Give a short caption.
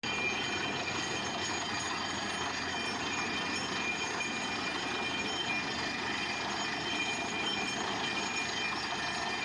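Truck-mounted borewell drilling rig running loudly and steadily while it drills: the down-the-hole air hammer pounds and compressed air blows a slurry of water and rock cuttings up out of the bore.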